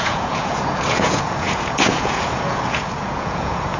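A few sharp leather pops of a baseball smacking into a glove: one near the start, one a little after a second in, and a quick double about two seconds in.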